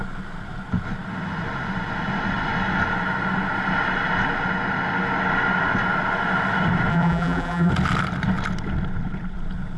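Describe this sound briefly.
Wind buffeting a kayak-mounted camera's microphone.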